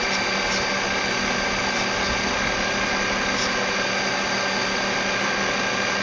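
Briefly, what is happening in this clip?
RC race boat's motor running at a steady high speed with a whine.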